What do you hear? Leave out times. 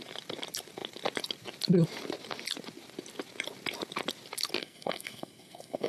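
Close-miked chewing and crunching of milk-soaked pieces.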